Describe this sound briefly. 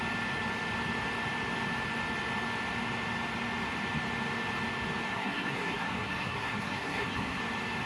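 Diesel engine of a 2006 Oshkosh F-2146 bucket truck running steadily while the Terex aerial boom is raised and extended, with steady high-pitched whines over the engine.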